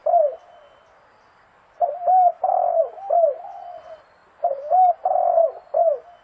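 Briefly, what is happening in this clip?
Zebra dove cooing.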